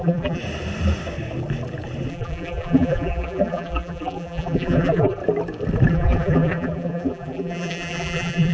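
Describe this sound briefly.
Scuba diver breathing through a regulator underwater.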